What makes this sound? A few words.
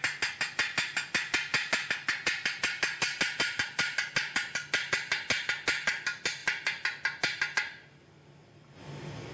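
chipping hammer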